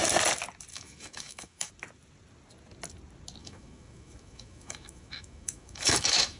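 Crinkling and rustling from a piece of costume jewelry being handled, with scattered faint clicks; the rustling comes in short bursts at the start and again near the end, with little in between.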